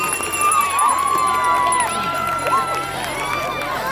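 A crowd of young girls shouting and calling out excitedly, many voices overlapping, with several high, drawn-out calls.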